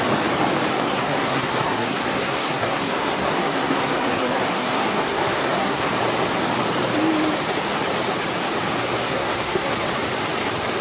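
Small rock-garden waterfall: water splashing steadily down over stones.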